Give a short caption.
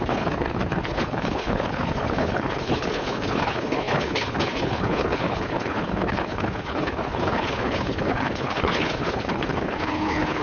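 Express passenger train running at high speed, heard from an open coach doorway: steady rumble of wheels on rails with a rapid run of clicks over the track, and wind buffeting the microphone.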